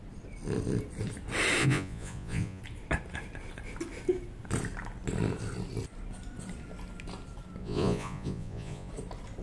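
A French bulldog eating a small treat from a person's palm: close, irregular sniffing, licking and chewing sounds, with one loud short burst about two seconds in.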